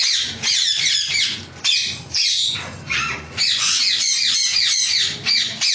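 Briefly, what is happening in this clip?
Alexandrine parakeet calling loudly, harsh repeated screeches in long runs.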